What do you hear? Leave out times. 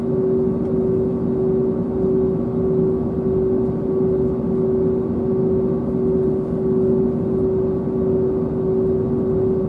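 Cabin noise of an Airbus A321neo taxiing, its Pratt & Whitney PW1100G geared turbofan engines at taxi power giving a steady hum with one strong, constant tone over an even rush.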